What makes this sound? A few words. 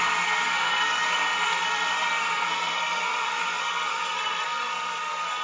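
drone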